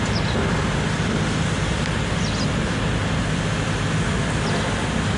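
Manitou MRT2145 telehandler's diesel engine running steadily while its telescopic boom is lowered.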